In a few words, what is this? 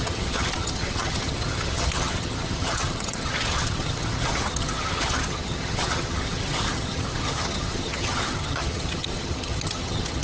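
footsteps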